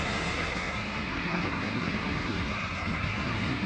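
A powered ice auger drilling a hole through river ice, its motor running steadily under load with a wavering high whine.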